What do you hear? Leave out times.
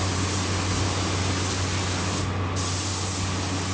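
Compressed-air spray gun hissing steadily as it sprays paint onto a car body, over a steady low hum.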